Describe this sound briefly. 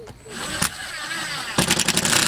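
Milwaukee cordless drill driver driving a screw through the aluminium flange of a mobile home window.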